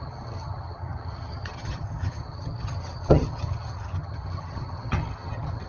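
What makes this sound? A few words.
seal driver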